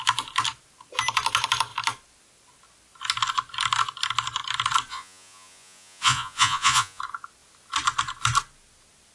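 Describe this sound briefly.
Typing on an IKBC MF87 aluminium tenkeyless mechanical keyboard with Cherry MX Red linear switches and pudding keycaps.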